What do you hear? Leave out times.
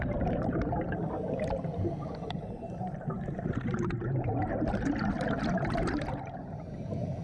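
Scuba diver breathing through a regulator underwater.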